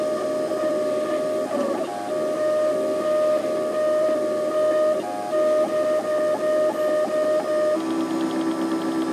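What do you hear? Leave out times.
MakerBot dual-extruder 3D printer running a print.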